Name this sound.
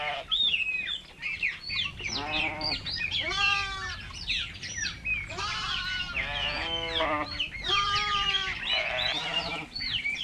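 macaw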